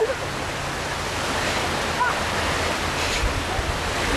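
Steady outdoor beach wash: small waves breaking on the shore, with wind buffeting the microphone.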